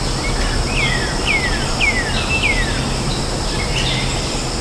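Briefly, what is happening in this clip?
Forest ambience: a steady high insect drone.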